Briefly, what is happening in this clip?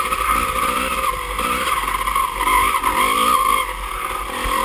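Dirt bike engine heard from on board, revving up and down again and again as the throttle is worked and the gears change on a rough trail.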